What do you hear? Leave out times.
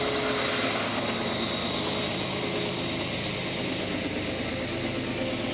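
GE ES44ACi diesel-electric locomotive with its GEVO-12 V12 diesel at full throttle (notch 8), working as a pusher on a heavy iron-ore train up a steep grade. It makes a loud, steady engine sound with a steady high whine over it.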